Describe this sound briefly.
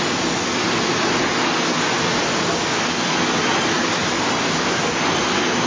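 Sawmill machinery running steadily: an unbroken mechanical din with a faint hum underneath.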